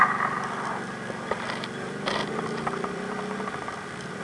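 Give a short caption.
ATV engine running at a steady speed.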